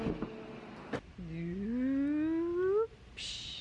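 A sharp click, then a woman's voice in one long, rising, wordless call, like an excited drawn-out "heyyy" of greeting, followed near the end by a short high-pitched squeal.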